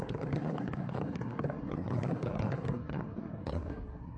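Aerial firework shells bursting in a rapid barrage, several sharp bangs a second over a rumbling roar, thinning out after about three seconds, with one more loud bang near the end.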